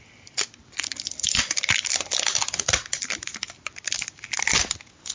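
Close crinkling and rustling of something being handled right at the microphone, in quick dense crackles that come and go, loudest about one and a half seconds in and again near the end.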